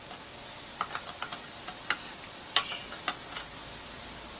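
Wooden rolling pin rolling out folded chapati dough on a wooden board, making faint, irregular clicks and light knocks.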